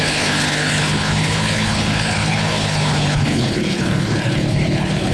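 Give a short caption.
Holden VK Commodore's V8 engine held at high revs through a burnout, its tyres spinning on the bitumen. The revs dip and climb back up several times.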